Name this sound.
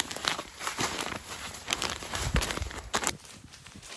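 woodwork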